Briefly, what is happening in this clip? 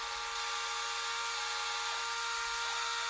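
High-speed spindle of a small CNC milling machine running steadily: a constant high-pitched whine of several fixed tones over a loud hiss.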